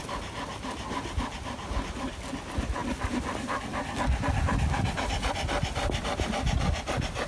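Hampshire Down rams panting rapidly with fast, even breaths, several a second. A low rumble comes in near the end.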